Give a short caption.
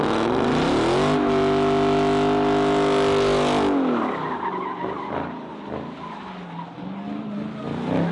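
A car drifting.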